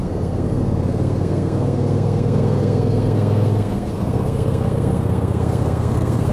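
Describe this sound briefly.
Motorcycle engine running on the move.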